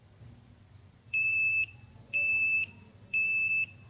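Buzzer on an ATmega328 RFID bike anti-theft board beeping three times in a steady high tone, each beep about half a second long and a second apart. The three beeps signal that the RFID tag has been read and the relay has switched on, putting the system into anti-theft protection.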